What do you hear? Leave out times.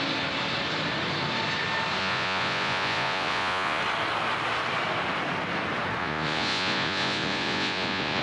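Airliner jet engines on the airfield.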